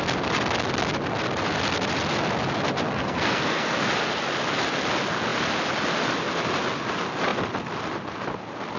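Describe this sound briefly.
Wind rushing over the microphone in a steady, loud rumble.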